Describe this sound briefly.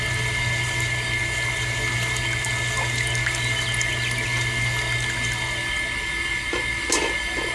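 Small belt-driven electric motor running the rollers of a miniature sugarcane juicer, a steady hum with a thin high whine.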